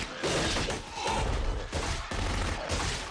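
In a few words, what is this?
gunfire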